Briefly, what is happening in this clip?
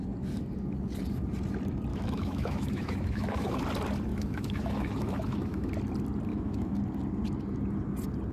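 Water sloshing and dripping as a fishing net is hauled in by hand over the side of a small craft, with scattered knocks and rustles of net and fish being handled. A steady low hum runs underneath.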